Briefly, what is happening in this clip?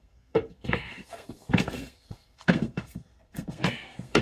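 Steel tire iron clanking and scraping against a steel wheel rim while a tire bead is pried over the rim by hand. Many sharp metallic knocks, mixed with several longer scraping passes.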